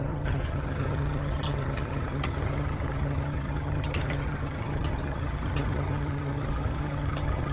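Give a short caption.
Boat engine and hydraulic longline hauler running steadily as the line is hauled aboard.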